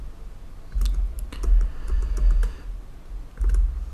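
Computer keyboard keys clicking at a desk: a quick run of clicks from about a second in to nearly three seconds, then a few more near the end, each with a low rumble beneath.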